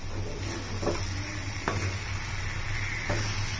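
Sliced banana with grated coconut, sugar and sesame sizzling in hot ghee in a frying pan. A spoon stirs the mixture, scraping the pan a few times.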